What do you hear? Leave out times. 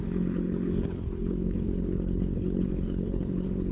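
Vespa PX 150's two-stroke single-cylinder engine running through a DRC Victory Racing aftermarket exhaust while riding. The engine note rises and falls with the throttle, with a few brief dips as the throttle is eased off.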